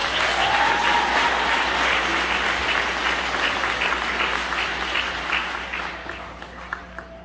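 Audience applauding, the clapping dying away near the end to a few scattered claps.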